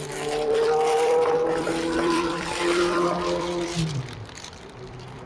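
A motor vehicle engine driving past. Its engine note swells to a peak about one and a half seconds in, then fades, dropping in pitch about halfway through.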